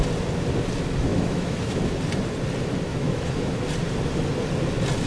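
A thunderstorm's steady low rumble, with a faint hiss above it.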